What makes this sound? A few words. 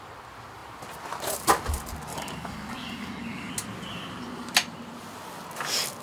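handling noise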